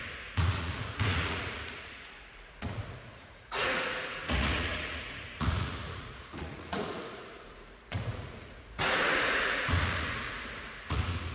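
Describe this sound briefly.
A basketball repeatedly bouncing on a wooden gym floor and hitting the hoop during three-point shooting practice.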